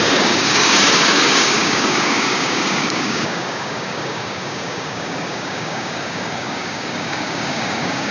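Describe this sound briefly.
Ocean surf breaking and washing.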